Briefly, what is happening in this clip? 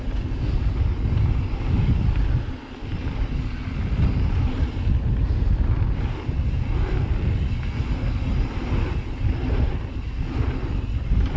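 Mountain bike descending a trail, with wind buffeting the action camera's microphone, tyres rolling over the dirt and frequent rattles and knocks from the bike over bumps.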